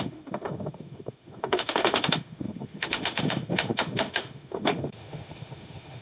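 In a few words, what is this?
ratchet wrench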